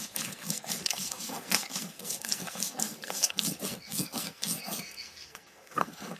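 Peeled taro corms being washed by hand in water on a steel plate: quick, repeated wet rubbing and sloshing, thinning out about five seconds in.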